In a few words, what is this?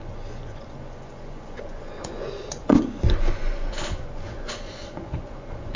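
click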